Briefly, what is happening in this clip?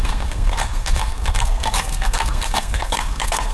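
Hooves of two horses clip-clopping rapidly on a road as they pull a carriage at speed, over a steady low rumble.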